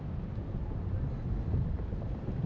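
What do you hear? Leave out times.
Wind buffeting the microphone.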